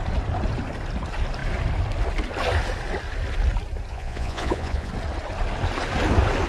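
Wind buffeting the microphone over water rushing and splashing past the hulls of a Hobie Tandem Island sailing kayak under sail in choppy sea, with louder rushes of water a little under three seconds in and again near the end.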